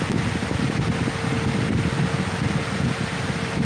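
Low, uneven crackly rustling close to the microphone, with a faint steady hum underneath.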